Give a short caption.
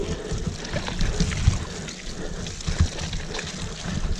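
Mountain bike rolling over a wet, rutted dirt track: continuous tyre and ground noise with frequent sharp clicks and knocks as the bike rattles over bumps.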